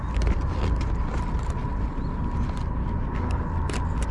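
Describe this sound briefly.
Irregular small clicks and rattles of fishing tackle being handled while a caught snakehead is unhooked, over a faint steady high tone.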